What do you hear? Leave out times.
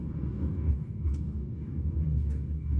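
Low-floor 71-134K (LM-99K) tram running along the track, heard from inside the car: a steady, dense low rumble of wheels and running gear, with a faint constant whine and a few scattered clicks.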